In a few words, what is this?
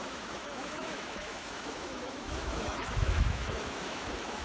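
waves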